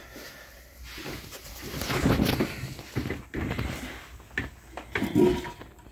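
Handling noises: rustling, clicks and knocks as a sewing machine's power cord and plastic foot pedal are moved and picked up, the loudest a sharp knock about two seconds in.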